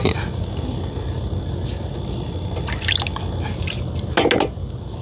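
Water dripping and splashing, with two sharp clicks about four seconds in, over a steady low hum.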